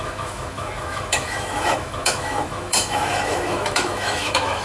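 A spatula stirring thin curry gravy in a non-stick kadai, knocking and scraping against the pan in several sharp, irregular clicks over a steady low hum.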